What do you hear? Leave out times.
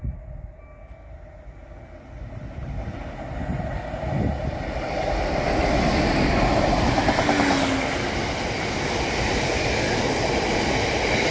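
A freight train of covered hopper wagons passing through a station.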